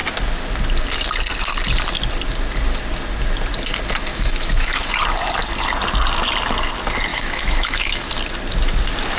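Water poured from a plastic bottle into a pot heaped with raw vegetables, splashing and trickling over them.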